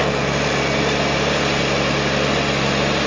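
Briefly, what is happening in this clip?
Fendt 716 tractor's six-cylinder diesel engine running steadily under load as it pulls a four-furrow reversible mouldboard plough through the soil.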